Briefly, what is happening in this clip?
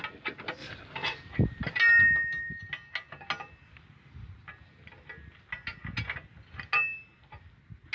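Steel socket wrenches clicking and clinking as they work the bolts of an excavator's track chain guard, in irregular sharp metal clicks.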